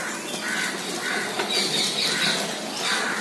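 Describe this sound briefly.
Birds calling outdoors: a run of repeated short, harsh calls with higher chirps over them, fairly faint.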